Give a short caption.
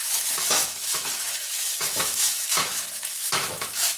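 A hand in a plastic bag kneads raw chicken pieces through a wet flour-and-milk batter in a stainless steel bowl, with the bag rustling.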